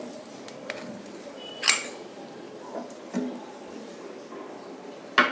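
A few clinks and scrapes of a slotted metal ladle against a bowl and kadai as thick ground rice batter is scraped into the pan, with a ringing clink about two seconds in and a louder scrape near the end.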